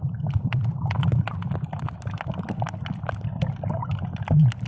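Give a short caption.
Underwater ambience from a camera held under water while snorkeling.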